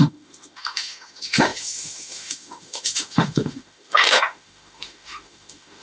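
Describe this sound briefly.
A few separate knocks and scrapes of kitchen utensils against cookware.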